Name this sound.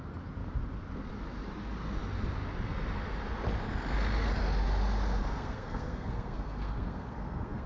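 traffic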